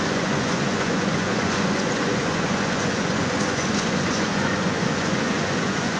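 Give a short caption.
Yarn winding machine running steadily, its drums turning as it winds off the yarn of defective knitted sweater fabric, within a continuous factory machine noise.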